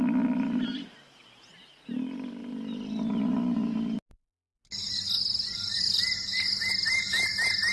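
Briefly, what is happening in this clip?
A buffalo gives three low, drawn-out moans.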